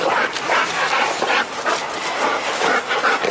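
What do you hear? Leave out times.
Rottweiler panting in quick, irregular breaths, worked up with excitement over a ball.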